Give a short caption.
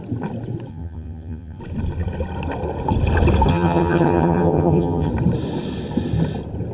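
Scuba diver breathing through a regulator, recorded underwater.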